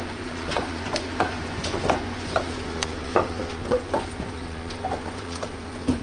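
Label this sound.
firewood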